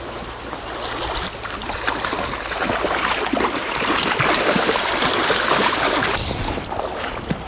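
Shallow river running over gravel, with splashing in the water that builds from about a second in and eases off near the end, as a hooked sockeye salmon is brought in.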